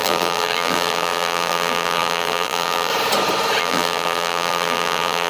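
CNC lathe running and turning a mold part: the spindle and chuck spin with coolant spraying, a steady machine hum with a constant whine over a hiss.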